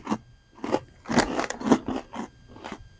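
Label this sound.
potato chips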